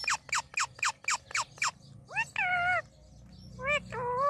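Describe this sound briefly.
Indian ringneck parakeet calling: a drawn-out, wavering call.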